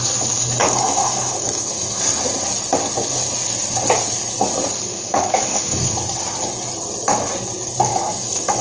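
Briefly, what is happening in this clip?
Eggs and onions frying in oil in a nonstick kadai, with a steady hiss. A metal spoon scrapes and taps irregularly against the pan as the eggs are broken up and stirred.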